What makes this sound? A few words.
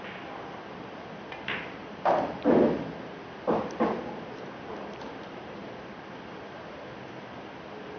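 knocks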